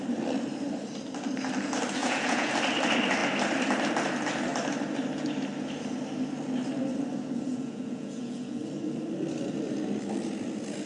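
Ice rink ambience: a steady hum with indistinct voices.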